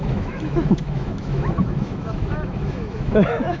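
Several people chatting and calling out in the background, over a steady low rumble of wind on the microphone.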